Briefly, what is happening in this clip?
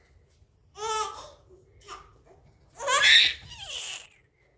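A baby of about ten months laughing and babbling in several short bursts, the high pitch swooping up and down.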